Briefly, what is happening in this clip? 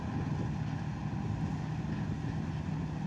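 Bizon Z056 combine harvester running while it cuts wheat: a steady machine drone with a low, even hum.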